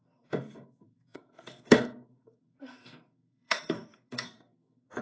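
Hard plastic hairbrush handle knocking against a metal sink faucet lever while trying to turn the water on: a string of irregular knocks and clacks, the loudest about two seconds in.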